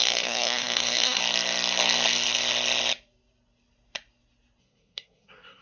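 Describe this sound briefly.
Small paper-cone loudspeaker driven far past its limit with a bass signal, giving out a loud, harsh, heavily distorted buzzing tone: the sound of a speaker being blown out.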